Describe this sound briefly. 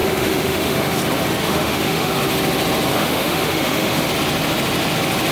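Helicopter in flight, heard from inside the cabin: a steady drone of engine and rotor with a constant hum.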